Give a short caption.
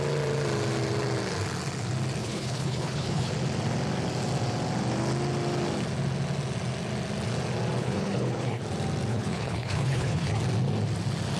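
Several demolition derby full-size pickup trucks' engines running at once, revving up and dropping back over and over as the trucks manoeuvre and ram.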